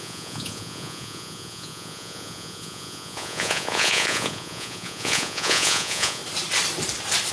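Water with chopped lard and butter heating in a saucepan: faint at first, then from about three and a half seconds in, irregular bubbling and crackling as the fat melts into the hot water.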